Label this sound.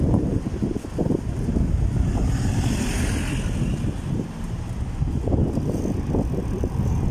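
wind noise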